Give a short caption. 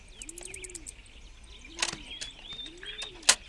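Birds chirping in short arched calls, with scattered sharp ticks.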